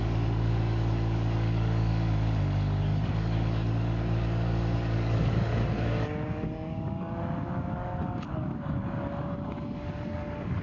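Ferrari 599 GTO's V12 engine running steadily at low revs. After a sudden change about six and a half seconds in, it sounds farther off and its pitch rises as the car accelerates, with a gear change near eight and a half seconds in before it climbs again.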